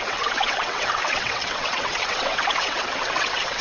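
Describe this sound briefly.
Small brook babbling and trickling steadily.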